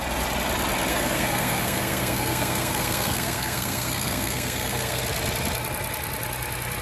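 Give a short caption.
John Deere 4520's six-cylinder turbocharged diesel engine idling steadily.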